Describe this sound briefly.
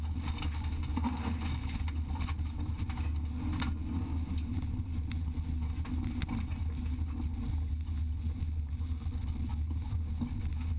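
Rally car engine running hard on a gravel stage, heard from inside the cabin, with gravel crackling and pinging against the car throughout.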